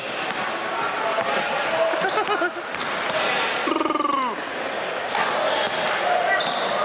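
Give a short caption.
Basketballs bouncing on a hardwood court in a large echoing hall, repeated thuds with voices in the background.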